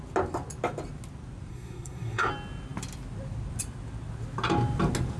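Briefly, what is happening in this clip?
Sharp metal clinks and knocks of a socket wrench being fitted and worked on a riding mower's blade bolt: a handful of separate clinks.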